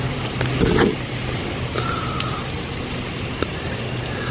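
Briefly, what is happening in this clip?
Cola trickling and pattering onto a concrete slab as it drains out through the hollow stem of an overfilled Pythagorean cup: filled above its inner tube, the cup siphons itself empty.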